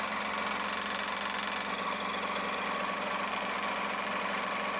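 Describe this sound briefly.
Bench-top electric scroll saw (power fret saw) running steadily, its fine blade reciprocating as it cuts a curve through a piece of pine.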